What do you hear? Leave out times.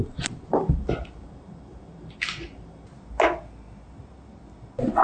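Silicone spatula scraping and folding cake batter in a glass bowl, a few short scrapes.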